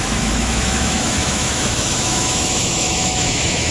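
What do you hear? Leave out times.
Komatsu D155A bulldozer's diesel engine running as the machine works.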